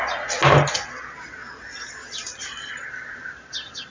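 A single sharp knock about half a second in, as a cement-covered paintbrush is knocked against or set down by a metal pot of liquid cement, followed by a few faint clicks of handling.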